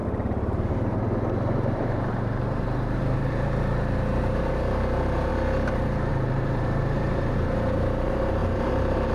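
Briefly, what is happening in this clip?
Honda Rubicon ATV's single-cylinder four-stroke engine running steadily as the quad is ridden, with tyre and wind noise.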